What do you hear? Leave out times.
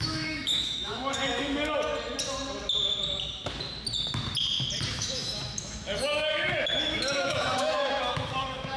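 Basketball game on a gym's hardwood court: the ball bouncing as players dribble and move it up the court, under continuous indistinct shouting from players and spectators that echoes in the large hall.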